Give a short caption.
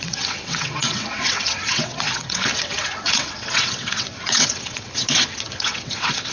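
Silicone spatula stirring sliced pork and mushrooms in their marinade in a stainless steel bowl.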